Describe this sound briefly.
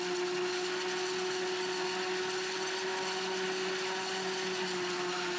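Claas Jaguar 840 forage harvester chopping maize, with the steady high whine of its cutterhead and blower over the hum of engines, including the John Deere tractor running alongside.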